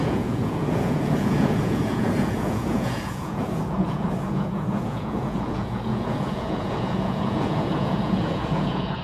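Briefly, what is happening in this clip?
HO scale model passenger train with steam locomotives running past on the layout track: a steady rumble and clatter of the train on the rails.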